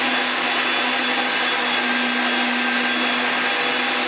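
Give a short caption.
Ridgid 300 power drive running steadily, turning 2-inch steel pipe while the pipe cutter's wheel is fed in by hand: a constant motor hum with one steady tone.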